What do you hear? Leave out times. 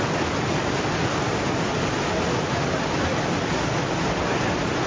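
Loud, steady rushing of a fast mountain river, white water pouring over boulders.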